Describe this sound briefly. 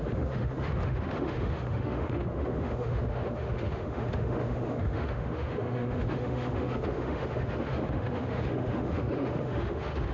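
Yamaha YZF-R6's 600cc inline-four engine running at a steady cruising pace, under heavy wind noise buffeting the microphone.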